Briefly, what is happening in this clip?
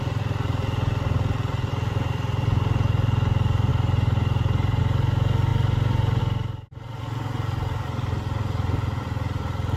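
Honda Rubicon 500 ATV's single-cylinder engine running steadily as the quad rides along a snowy trail.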